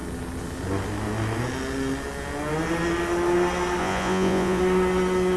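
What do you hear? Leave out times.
Small O.S. .28 two-stroke glow engine on an RC model plane, spinning its propeller at low throttle.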